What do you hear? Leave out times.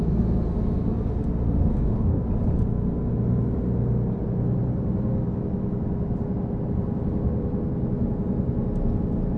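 Mercedes-Benz O 530 G Citaro articulated bus under way, its diesel engine and ZF automatic gearbox running.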